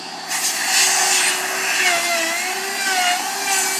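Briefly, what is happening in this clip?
A DeWalt compact router runs steadily while cutting a profile into an MDF panel along a jig.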